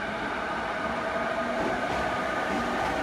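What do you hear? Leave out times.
JR East E217 series electric train pulling away from the platform and gathering speed: its traction motors whine in steady tones over a rumble.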